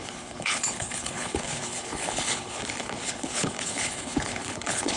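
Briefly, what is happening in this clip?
Leather lace being drawn through the lacing holes of a baseball glove.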